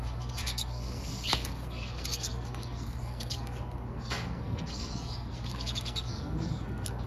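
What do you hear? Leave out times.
A flock of pine siskins calling: many quick chirps and twittering notes overlapping through the whole stretch, with a few sliding calls mixed in, over a steady low hum.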